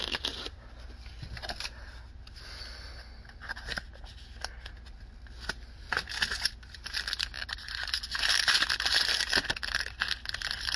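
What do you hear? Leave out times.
Hands handling a stack of Yu-Gi-Oh! trading cards: cards sliding, flicking and clicking against one another as they are flipped through and laid down.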